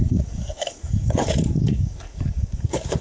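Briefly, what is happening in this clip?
Birds chirping, with short high calls and two rapid runs of even, repeated chirps.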